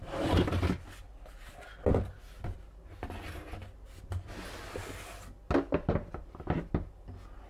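Hand-handling of a cardboard box and a hard plastic cordless blower body: rustling and scraping of the cardboard, with a knock, then a quick run of plastic knocks and clicks as the blower is lifted out and set down on a hard floor.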